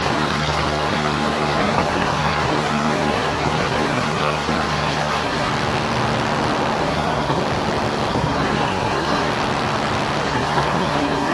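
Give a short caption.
CGS Hawk ultralight's engine and propeller running steadily at cruise in flight, a constant drone under a heavy rush of wind noise.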